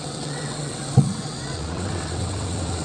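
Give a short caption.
Outboard motors on inflatable rescue boats running, a steady engine drone.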